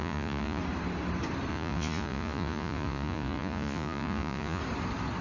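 Steady low rumble of road traffic with a faint steady hum running under it, and a few faint clicks.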